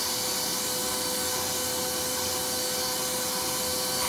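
Bissell PowerForce Compact vacuum cleaner running steadily with a high motor whine as it sucks up dirt and debris from a rug. About four seconds in, a louder rushing hiss joins in.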